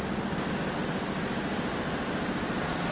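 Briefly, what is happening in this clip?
Steady machinery noise with a low, even hum underneath, unchanging throughout.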